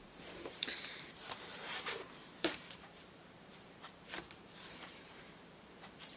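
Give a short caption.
Light handling of a cardstock cut-out and hands on a tabletop: soft rustling and rubbing with scattered small taps as the paper is moved and set down.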